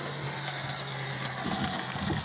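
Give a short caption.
Fleischmann BR 70 H0-scale model steam locomotive running on its track, its small electric motor whirring steadily.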